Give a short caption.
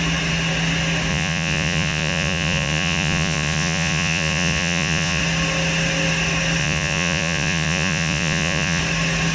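Airbus A320 turbofan engines idling at the gate: a steady whine over a constant rush of noise. They are kept running because the APU is inoperable and the aircraft has no other electrical power until ground power is connected.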